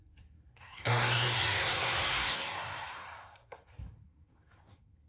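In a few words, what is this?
miter saw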